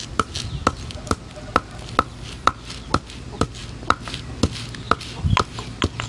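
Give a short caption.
Stone pestle pounding garlic in a stone mortar.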